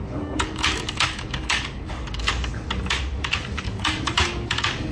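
A run of sharp, irregular clicks and taps, a dozen or more over about four and a half seconds, starting just over half a second in.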